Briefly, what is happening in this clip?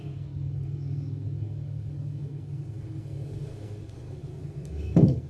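A steady low rumble throughout, under light handling of insulated copper wire and combination pliers.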